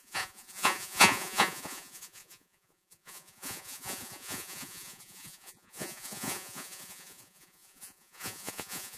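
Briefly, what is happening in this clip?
Hanging bunches of golden seedless grapes drying into raisins rustle and brush against their strings as someone pushes through them. The rustling comes in irregular bursts.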